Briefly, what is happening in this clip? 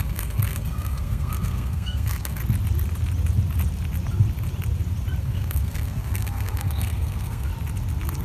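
Rainbow lorikeets pecking at and crunching pieces of bread on stone edging: faint, scattered small clicks and taps over a low steady rumble.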